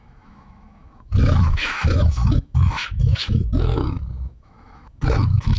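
An extremely deep, growling male voice recites German verse in two phrases, the first starting about one and a half seconds in and the second near the end. The voice is slowed down, amplified and given a short echo.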